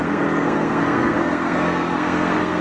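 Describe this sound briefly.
Quad bike's engine running as it is ridden, its pitch rising and falling with the throttle, heard close up from the handlebars.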